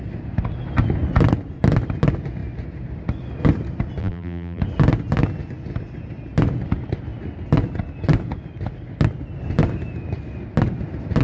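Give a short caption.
Fireworks display.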